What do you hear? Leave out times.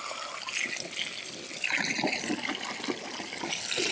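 A stream of water pouring into a full plastic basin and splashing.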